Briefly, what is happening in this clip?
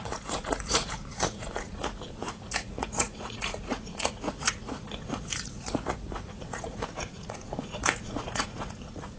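Close-miked chewing and eating by hand: a person chewing rice and curried meat, with frequent sharp wet smacks and crunchy clicks.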